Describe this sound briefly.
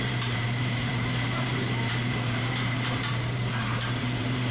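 Food sizzling on a hot teppanyaki griddle, with frequent sharp clicks of metal spatulas tapping and scraping the hotplate, over a steady low hum.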